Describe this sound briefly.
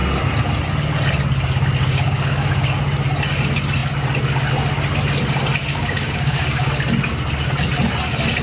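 Water rushing steadily from a handheld shower head as a dog is rinsed in a concrete sink.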